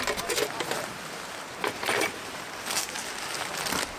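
Camping gear being unpacked from a plastic canoe barrel: a few sharp knocks and clatters as the barrel lid and a frying pan are lifted off and set down on pebbles, with rustling as a nylon dry bag is handled.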